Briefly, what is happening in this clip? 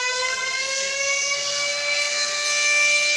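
Fire siren sounding one long, loud note.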